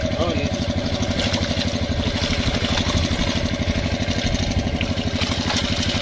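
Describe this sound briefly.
A small engine running steadily with a fast, even beat, joined by faint scattered voices.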